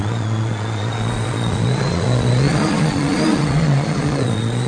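Jet boat engine running hard at speed, its pitch climbing a little about halfway through, with a thin wavering high whine over it.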